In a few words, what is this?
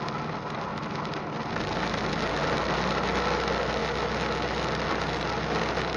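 go-kart engine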